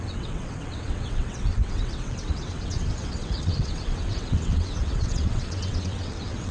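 A flock of American goldfinches calling, many short high chirps overlapping, with gusts of wind rumbling on the microphone.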